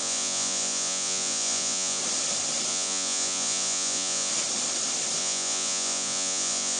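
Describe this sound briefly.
Steady rushing of a waterfall pouring into a rock pool, an even noise with no breaks.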